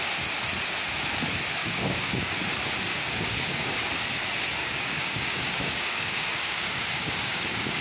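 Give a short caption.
Waterfall and rapids rushing over rocks, a steady, even roar of water.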